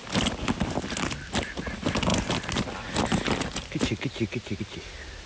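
Common carp flapping on a wet unhooking mat: a rapid run of wet slaps that thins out and stops about four seconds in.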